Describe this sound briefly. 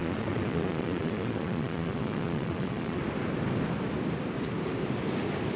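Sea waves breaking on a rocky shore.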